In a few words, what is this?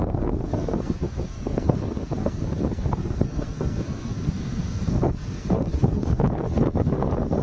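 wind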